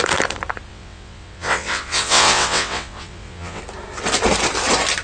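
Plastic lure packages crinkling as they are handled, in three spells: a short one at the start, then longer ones from about one and a half seconds in and again from about three and a half seconds in.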